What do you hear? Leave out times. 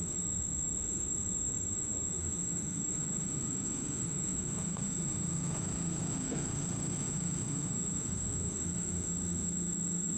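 Steady high-pitched drone of insects, one unbroken tone, over a low steady rumble.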